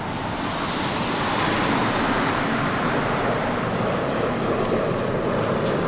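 Steady low rushing noise, like a traffic or wind ambience, swelling about half a second in and then holding.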